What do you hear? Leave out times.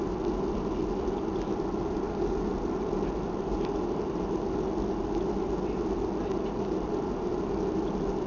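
Steady cabin rumble of a Boeing 737-300 taxiing after landing, heard from inside the cabin: its CFM56 engines at low taxi thrust, an even, unchanging noise.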